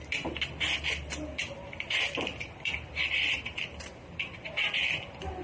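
Vegetable peeler scraping down the skin of a chayote, a series of soft, short rasping strokes at roughly two a second.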